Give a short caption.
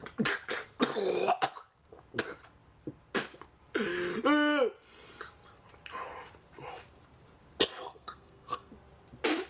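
A man coughing and gagging in several short bouts while forcing down wet dog food.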